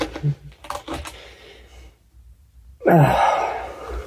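A woman's breathy sigh, a loud 'ugh', about three seconds in, after a quiet stretch.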